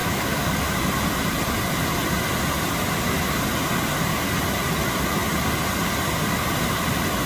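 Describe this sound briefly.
A mountain stream rushing over a low rock cascade in a steady, loud, unbroken roar of white water, running high after heavy rain.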